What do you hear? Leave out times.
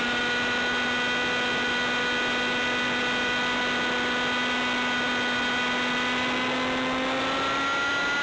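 Model airplane glow-plug engine, heard from a camera mounted just behind its cylinder head.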